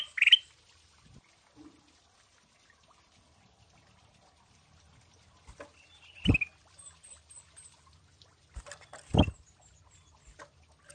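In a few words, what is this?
bulbul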